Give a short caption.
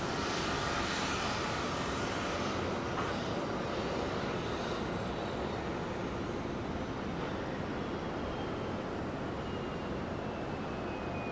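Boeing 737-900ER's CFM56-7B turbofan engines running at taxi power.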